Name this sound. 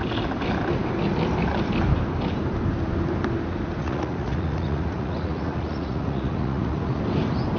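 bird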